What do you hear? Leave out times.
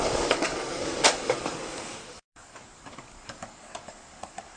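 Skateboard wheels rolling on pavement, with several sharp clacks of the board popping and landing.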